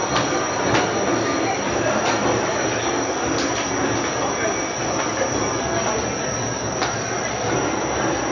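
Train running on rails: a steady rumble with a thin, high whine held throughout and a few faint clicks.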